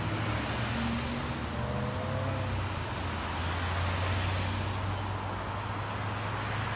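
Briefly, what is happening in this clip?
Road traffic: a steady low engine hum with vehicles passing by one after another.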